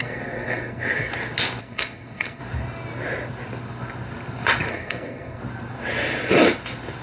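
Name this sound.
breathing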